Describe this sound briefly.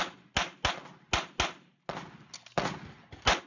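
Semi-automatic pistol fired rapidly: about eighteen shots in quick pairs and strings.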